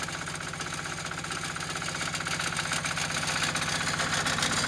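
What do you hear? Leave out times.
Garden tractor engine running while it pulls a car chassis on a tow strap.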